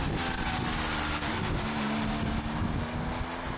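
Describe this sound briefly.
Porsche 911 Carrera RS 2.7's air-cooled flat-six engine running under way. The revs shift slightly up and down as the car drives.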